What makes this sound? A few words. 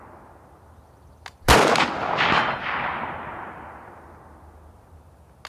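rifle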